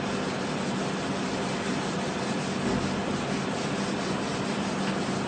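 Whiteboard eraser rubbing marker ink off a whiteboard in quick repeated strokes that stop near the end, over a steady low hum.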